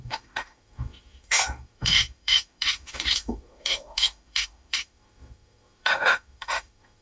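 A stone pestle grinding and pressing sambal in a cobek mortar, with a metal spoon scraping around the mortar: a run of irregular scrapes and clinks that stops near the end.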